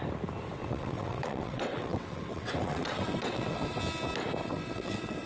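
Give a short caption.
A wood chisel being struck again and again, chopping waste out of a notch in a timber beam, the blows coming in quick runs of sharp knocks.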